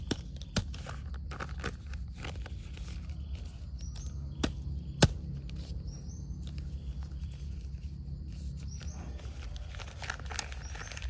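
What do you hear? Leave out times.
A bag crinkling and rustling as it is handled.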